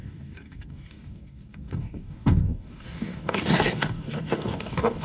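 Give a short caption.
A spinning reel being cranked with a faint, steady whirr over the low wash of water around a kayak.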